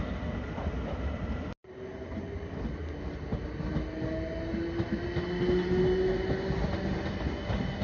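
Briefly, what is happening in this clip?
South Western Railway Class 455 electric multiple unit running past on multi-track junction rails, with a steady rumble and wheels clattering over the track.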